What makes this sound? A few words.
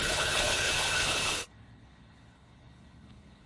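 packing machinery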